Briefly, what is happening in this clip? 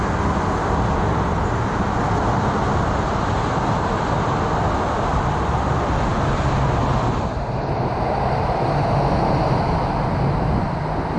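Steady wash of road traffic noise from cars passing, a constant roar with no breaks.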